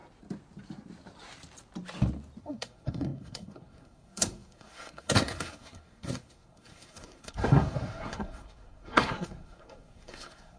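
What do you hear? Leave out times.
Folding camp table being set up and a two-burner camp stove set down on it.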